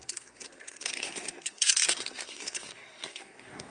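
Scattered light clinks, clicks and rustling as a hand-held fish scale is brought out and fumbled with to weigh a bass.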